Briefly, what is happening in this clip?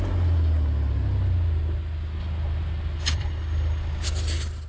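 Kawasaki Mule Pro FXR UTV's 812cc three-cylinder engine running with a steady low rumble.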